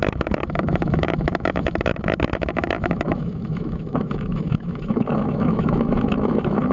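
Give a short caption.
Mountain bike riding fast over a rough dirt road, heard from a camera mounted on the bike: a steady rumble of wind on the microphone and tyres on loose dirt, with constant small knocks and rattles from the bumps.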